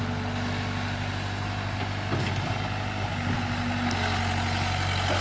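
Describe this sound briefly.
New Holland L785 skid steer loader's engine running as the machine drives about, a steady low engine tone whose level rises and falls as it moves.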